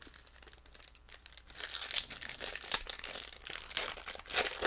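Foil wrapper of a Bowman's Best trading-card pack being torn open and crinkled by hand, a dense crackle that grows louder about halfway through, with the sharpest crinkles near the end.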